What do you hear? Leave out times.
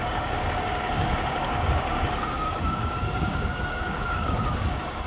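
Emergency vehicle siren sounding over a heavy engine rumble.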